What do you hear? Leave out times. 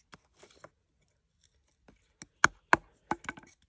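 Puukko knife carving a notch into a wooden stick: scattered sharp cuts and scraping strokes as the blade bites into the wood and pares off shavings, with quiet pauses between.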